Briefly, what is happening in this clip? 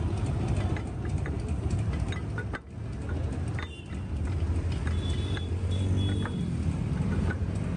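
Busy street traffic.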